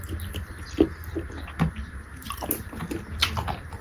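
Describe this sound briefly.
Close-miked chewing and mouth sounds of someone eating beef curry: irregular wet clicks and smacks, over a steady low hum.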